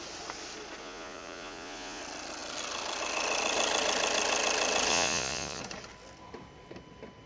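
VW 2.0 TDI CFFB four-cylinder common-rail diesel idling, growing louder for about two seconds midway and then settling back.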